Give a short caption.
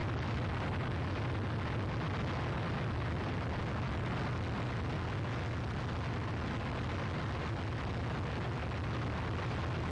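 Harsh noise wall: a dense, unchanging mass of distorted noise, heaviest in a deep low rumble, with no rhythm, pitch or breaks.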